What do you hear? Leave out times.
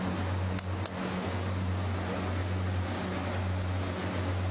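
Steady commercial-kitchen noise at a griddle station.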